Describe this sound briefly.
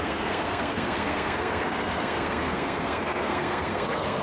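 Sonalika 64-inch-drum maize thresher running at working speed off a tractor's PTO, threshing maize cobs as kernels pour out: a loud, steady rushing noise with the tractor's diesel engine low beneath it.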